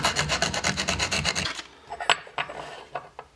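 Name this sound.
file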